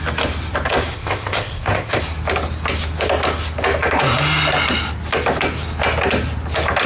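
Rear main seal installer being turned by hand at the back of a VW 1600 engine case, its metal parts clicking and clinking irregularly, with a brief scrape about four seconds in.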